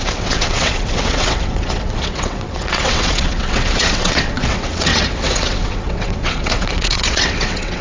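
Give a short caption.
Thin clear plastic film crinkling in irregular bursts as it is handled and trimmed away with scissors.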